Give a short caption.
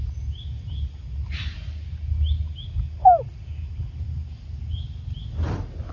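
Forest ambience.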